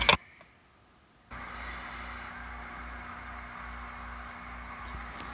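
A few sharp handling knocks, then a sudden second-long drop-out to silence, then a steady low background hum of room noise with no distinct events.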